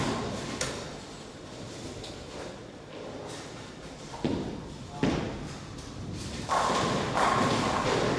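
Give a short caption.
Ten-pin bowling alley sounds.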